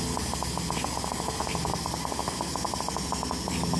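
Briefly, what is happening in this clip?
A pot of coffee water heating over a campfire: a dense, fast crackle and bubbling.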